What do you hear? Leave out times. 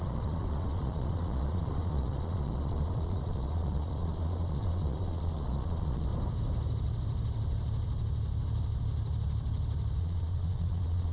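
Pitts aerobatic biplane's piston engine and propeller running steadily at low taxi power.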